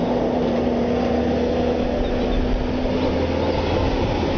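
Heavy truck's diesel engine running steadily as a truck-mounted concrete pump drives past, with other road traffic: an even engine drone.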